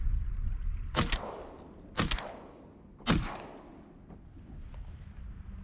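Three shotgun shots about a second apart, each followed by a short echo, over a steady low rumble. The third shot downs the duck.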